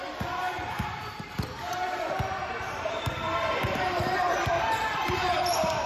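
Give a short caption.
A basketball bouncing again and again on a gym floor as it is dribbled, with sneakers squeaking and voices of players and spectators echoing through the hall.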